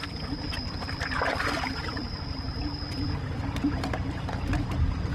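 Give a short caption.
Shallow stream running over rocks, with bouts of splashing as hands wash tomatoes in the current.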